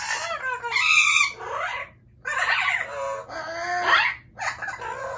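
Amazon parrot calling: about five loud, pitched squawks in quick succession, several sliding upward in pitch.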